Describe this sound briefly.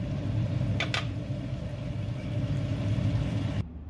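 Octopus stir-fry sizzling in a non-stick frying pan over a steady low hum.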